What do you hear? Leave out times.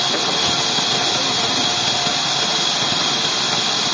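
Large log band saw running steadily: a continuous mechanical whirr with a high whine, holding an even level throughout.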